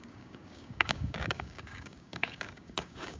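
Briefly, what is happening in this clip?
Inline skate wheels rolling on a concrete driveway, a low rumble with sharp clicks and taps of a hockey stick and ball.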